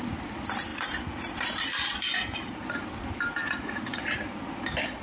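A steel serving spoon and steel plates clinking against a stainless-steel pot as food is dished out: a scatter of sharp metallic clinks, with a few short ringing notes a little after halfway.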